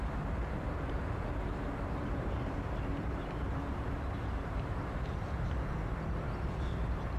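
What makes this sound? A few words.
bird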